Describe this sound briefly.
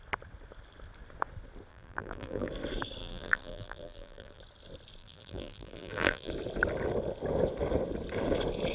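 Water sloshing and gurgling heard through an underwater camera.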